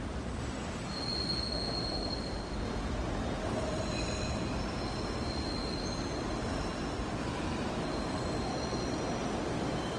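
SEPTA Broad Street Line subway train of Kawasaki B-IV cars approaching the platform: a steady rumble of steel wheels on rail that grows slowly louder, with thin high-pitched wheel squeals coming and going over it.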